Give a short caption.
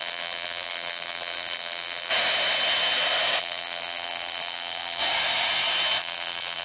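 Handheld craft heat gun running, a steady rush of blown air with a thin high whine, drying wet paint and glue on a collaged brown paper bag.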